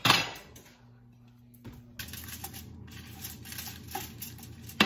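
Small clicks and knocks as a toaster oven is loaded, then a steady low hum from about two seconds in as the oven runs, with a sharp click near the end.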